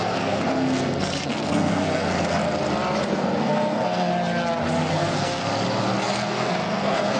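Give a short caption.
Several endurance sports racing cars passing through a corner one after another. Their engine notes overlap and repeatedly fall and rise in pitch as they slow for the bend and accelerate away, a continuous loud racket of engines.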